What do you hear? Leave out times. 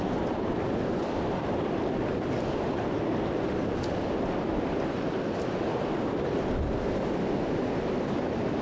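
Fast river current rushing steadily over rocks in a shallow riffle.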